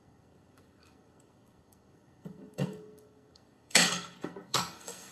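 A soft knock about two and a half seconds in, then a kitchen tap turned on about three and a half seconds in, with water running and splashing into the sink.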